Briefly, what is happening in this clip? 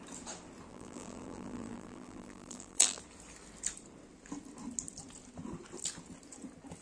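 Close, soft chewing and wet mouth sounds of a person eating skin curry and rice by hand.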